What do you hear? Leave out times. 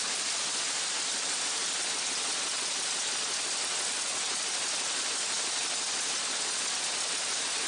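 Radial engine of a Spirit of St. Louis replica running steadily on the ground, heard as an even rushing noise from the engine and propeller blast with no change in speed.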